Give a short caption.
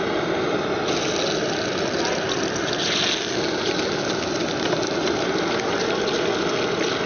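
Steady low roar of street-stall background noise.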